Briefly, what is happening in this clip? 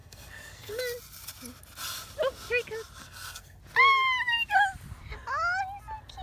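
Children's high-pitched voices calling "Come on!" and exclaiming excitedly in short bursts.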